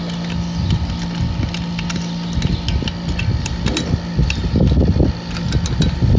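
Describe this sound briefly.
Light clicks and taps of small metal parts being handled as a go-kart throttle cable and carburetor are fitted.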